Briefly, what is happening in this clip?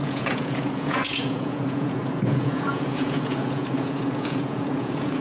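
A small plastic bag of connector parts being handled and cut open with scissors: scattered crinkles and sharp snips.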